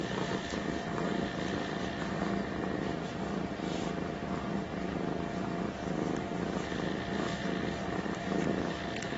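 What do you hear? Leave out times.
A black domestic cat purring steadily while being stroked.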